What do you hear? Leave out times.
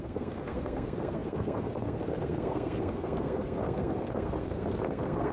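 Steady rushing noise of wind and water aboard a fishing boat under way at sea, with wind buffeting the microphone.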